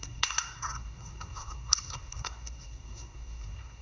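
Hands handling a PVC pipe end cap and working a rubber inner-tube valve stem through a hole drilled in it: a few sharp plastic clicks and scraping sounds.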